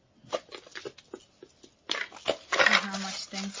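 Small items being handled and put into a small leather handbag: a few light clicks and knocks, then about a second of rustling handling noise.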